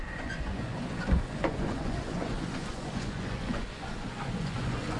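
Rattling and clatter of a battery-powered three-wheeler auto-rickshaw as it drives through muddy water on a rough, potholed lane, heard from inside the cab, with scattered knocks from the jolting body.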